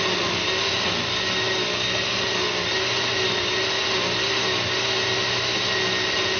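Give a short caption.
Electric soup blender running at full speed, pureeing cooked asparagus and spinach soup.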